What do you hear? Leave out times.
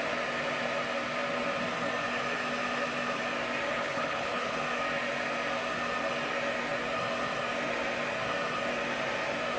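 Handheld hair dryer running steadily, blowing to set the spritz sprayed over a glued hair track.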